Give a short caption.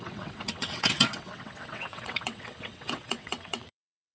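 A metal spatula clicking and scraping against an aluminium kadai while kofta curry is stirred: a run of sharp, irregular clicks. After a short break the clicks stop and a faint, steady hiss of simmering curry is left.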